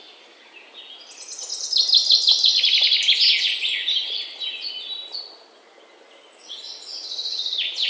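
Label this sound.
bird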